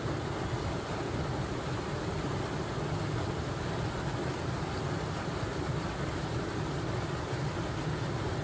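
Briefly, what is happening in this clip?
Small forest waterfall running full and splashing into a shallow pool: a steady, even rush of water.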